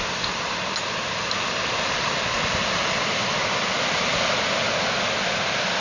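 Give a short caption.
Steady rush of breaking ocean surf.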